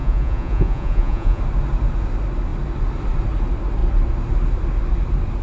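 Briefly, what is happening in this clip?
Steady low rumble of a car's engine and tyres on a wet road, heard from inside the cabin while driving slowly.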